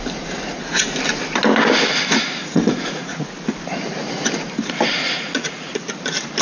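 Thin aluminium lid of a Tesla Model S DC/DC converter being handled and worked at with a knife blade along its seam: scattered light clicks, taps and scrapes of metal, the loudest cluster about one and a half seconds in.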